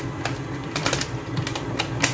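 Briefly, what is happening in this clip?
Irregular light clicks and ticks from a lidded stainless steel pot of curry heating on the stove, not yet at the boil, over a steady low hum.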